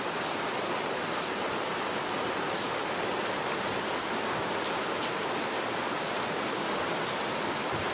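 Steady hiss of light rain falling on a hard surface, with a few faint scattered drop ticks.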